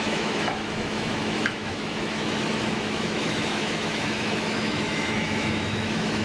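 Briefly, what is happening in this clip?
Steady mechanical hum of a machine running in a workshop.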